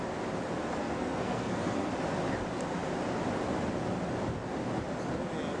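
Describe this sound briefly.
Steady rushing wind noise on the microphone on a cruise ship's open deck, holding at an even level with no distinct tones or breaks.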